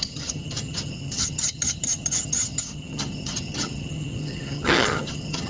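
A stiff brush scrubbing dirt off an LED TV panel's circuit board, in short scratchy strokes a few times a second, with one longer, louder stroke about four and a half seconds in.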